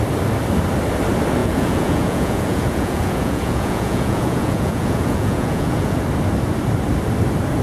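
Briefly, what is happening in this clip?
Surf breaking and washing among shoreline boulders.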